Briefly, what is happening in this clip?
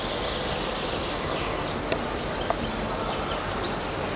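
Outdoor ambience.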